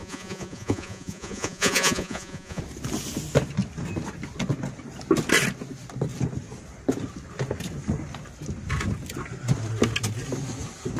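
Footsteps and scuffing on rock and grit in a narrow mine tunnel, with irregular knocks and a few short, louder scrapes as boots and clothing rub against the rock.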